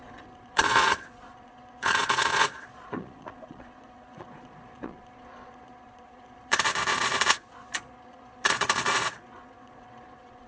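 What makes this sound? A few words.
welder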